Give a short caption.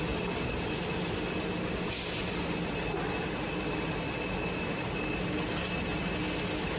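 Automatic bottle capping and labeling line running: a steady mechanical hum of conveyors and machine drives with several steady tones, one faint and high-pitched.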